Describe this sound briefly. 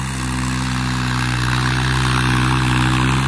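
Farm tractor's diesel engine running under load as it pulls a tine cultivator through the soil, its note dipping and rising a few times.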